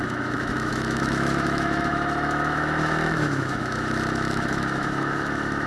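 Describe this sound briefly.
Ducati Monster 696's air-cooled V-twin engine pulling away and accelerating, its pitch climbing and dropping again at each gear change, several times over.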